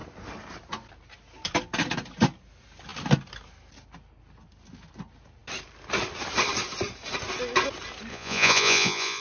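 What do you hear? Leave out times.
Pomoly Taicosa tent wood stove being handled and set up by gloved hands: irregular metal clanks, knocks and scrapes.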